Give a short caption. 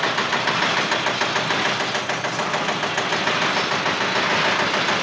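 Diesel engine of a borewell drilling machine running steadily with a rapid, even chug, turning the V-belt drive to its pulleys and pump.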